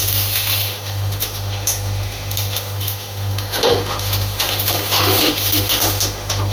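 Light clicks and knocks of parts being handled, with one sharper knock about three and a half seconds in and a short cluster of smaller ones after it, over a steady low hum.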